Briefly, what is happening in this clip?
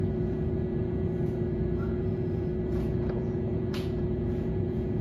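Steady hum of a small egg incubator's fan motor running.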